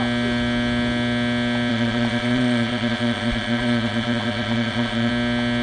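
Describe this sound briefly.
Steady hum of a generator: a low drone with many evenly spaced overtones, holding one level.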